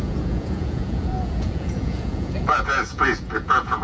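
Steady low rumble of airliner cabin noise inside an Airbus A321neo descending towards landing. A person's voice talks briefly over it near the end.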